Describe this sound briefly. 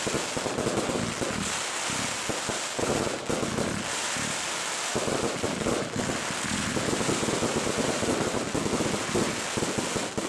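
Display fireworks in a dense, unbroken barrage: many shells bursting with heavy bangs over a continuous crackling of glittering stars.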